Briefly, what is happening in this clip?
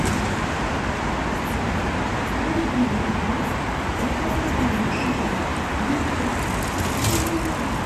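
Steady city street traffic noise of cars running past.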